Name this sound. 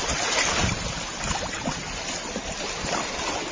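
ocean waves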